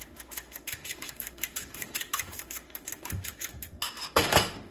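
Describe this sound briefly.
A fork whisking beaten eggs in a bowl: quick, even clicking of metal against the bowl.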